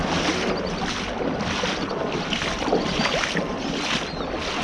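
Wading through a shallow, rocky stream with a scoop net: water sloshing and splashing around the legs in an even rhythm of about two steps a second, with wind on the microphone.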